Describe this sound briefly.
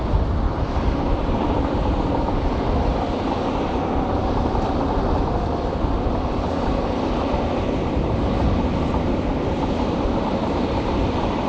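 Crawler bulldozer's diesel engine running steadily under load, with the clank and rattle of its steel tracks as the blade pushes rock and gravel.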